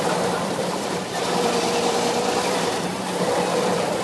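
Spinning carnival ride's machinery running: a steady mechanical hum with a tone that comes and goes every second or two over a noisy wash.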